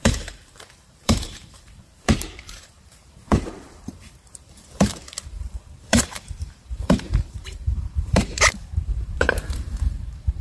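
A hand blade chopping into a small wooden tree trunk, sharp separate strikes roughly once a second, two in quick succession near the end.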